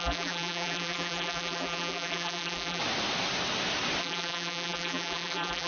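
Steady, even rushing of a multi-tiered waterfall.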